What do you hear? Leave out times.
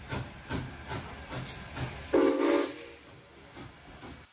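Steam locomotive hissing and chuffing in irregular strokes.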